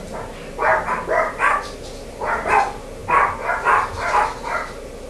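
A woman making a series of short, high meow-like calls, imitating a cat while cooing at a kitten.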